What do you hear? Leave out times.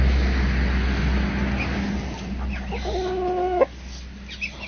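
Chickens clucking.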